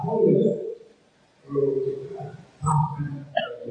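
Speech only: a man's voice over a microphone, in short phrases with a brief pause about a second in.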